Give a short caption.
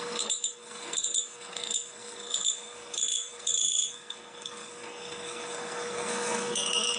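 Wood lathe running with a steady hum while a twist drill bit in a tailstock drill chuck bores into a spinning burl blank.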